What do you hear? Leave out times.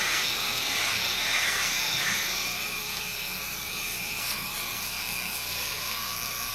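Electric hair clippers running with a steady buzz, shaving a head down close to the scalp.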